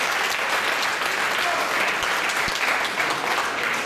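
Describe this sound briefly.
A large audience in a hall applauding steadily.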